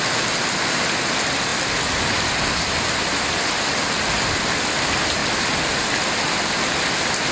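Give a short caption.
Heavy rain falling on trees and dense foliage: a steady, even hiss.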